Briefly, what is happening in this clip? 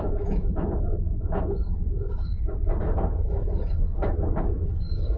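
Passenger train in motion heard from inside the carriage: a steady low rumble of the running gear on the track, with irregular knocks and rattles and a few short high squeaks.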